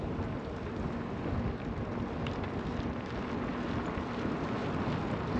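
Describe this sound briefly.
Steady low rumbling noise of wind buffeting the microphone, with a faint steady hum and a few light clicks.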